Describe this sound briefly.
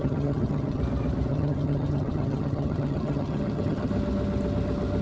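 LG DirectDrive front-loading washing machine running its wash with a heavy carpet load in the drum: a steady motor hum with a thin whine.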